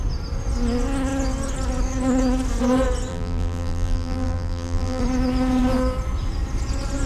cemetery Friedhof Lilienthalstr., Berlin, bees gathering at a water container became attracted to the microphones
(Sony PCM D50, Primo EM272)